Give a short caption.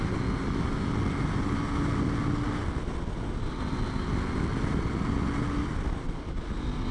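KTM 890 Duke R's parallel-twin engine running steadily in sixth gear at motorway speed, heard under heavy wind rush on the microphone.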